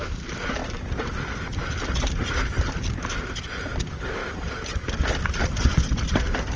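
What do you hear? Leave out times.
Mountain bike descending a rough trail at speed: continuous rattling and irregular knocks from the bike and tyres over rocks and roots, with wind rumbling on the microphone.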